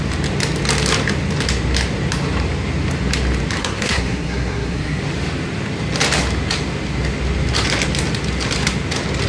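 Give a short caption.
Plastic sheeting handled and crinkled by hand.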